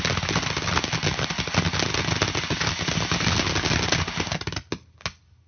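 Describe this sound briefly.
Ground fountain firework spraying sparks.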